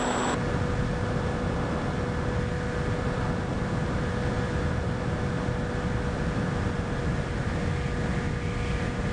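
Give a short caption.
Onboard sound of a small electric RC airplane in flight: the brushless motor and propeller give a steady whine with overtones over heavy wind rush on the microphone.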